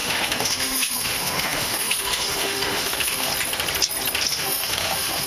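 A mule-drawn covered wagon rolling on a dirt road: a steady rattle full of small clicks, with the metal harness hardware jingling and the team's hooves clopping.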